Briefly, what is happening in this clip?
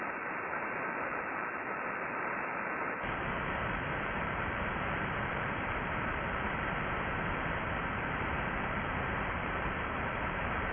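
Steady SSB receiver hiss from an Icom IC-9700 tuned to a linear satellite's downlink with no station transmitting.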